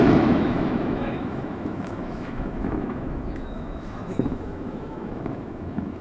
Sound effects > Other
Fuegos artificiales en la distancia. Grabado con Tascam DR-05X / Fireworks in the distance. Recorded with a Tascam DR-05X